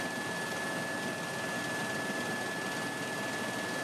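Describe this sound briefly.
Helicopter engine and rotor noise heard from inside the cabin in flight, loud and steady, with a steady high-pitched whine running through most of it.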